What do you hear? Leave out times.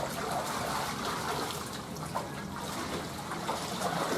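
Shallow muddy water in a concrete catfish pond splashing and sloshing as people wade through it and sweep a hand net, over a steady trickle of water.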